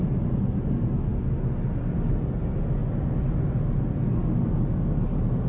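Steady low drone of engine and tyres heard inside the cabin of an Audi A4 2.0 turbo at highway speed, with the car picking up speed.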